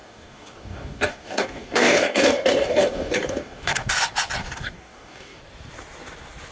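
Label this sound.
handling noise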